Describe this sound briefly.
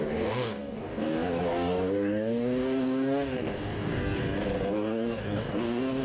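Dirt bike engine running hard under the rider, its revs climbing and dropping back several times as it accelerates along the track.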